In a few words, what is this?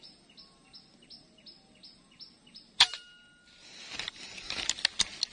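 air rifle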